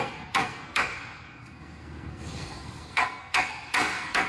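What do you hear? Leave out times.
Milwaukee M18 cordless drill boring into sheet-steel body structure, its whine dipping in pitch and recovering again and again as the bit bites.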